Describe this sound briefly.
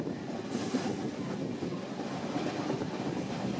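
Heritage train carriages running over the rails, a steady rumble of wheels with clicking over rail joints and points as the train rounds a curve, heard from an open carriage window.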